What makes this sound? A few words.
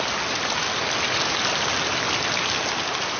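rain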